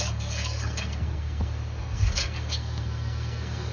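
Light metallic clinks and rattles of a muzzleloader rifle being reloaded after a shot, in two short clusters near the start and a little past halfway, over a steady low hum.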